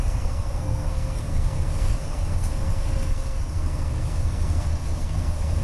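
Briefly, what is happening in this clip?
Inside a VDL Gemini double-decker bus on the move, heard from the front of the upper deck: a steady, loud low rumble of engine and road noise. A faint whine drifts slowly up and down in pitch.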